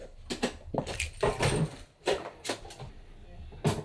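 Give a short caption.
Handling and movement noises: a run of irregular knocks, clicks and rustles, with a door and jangling keys.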